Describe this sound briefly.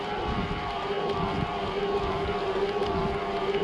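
Mountain bike rolling fast downhill on asphalt, the bike making a steady droning hum.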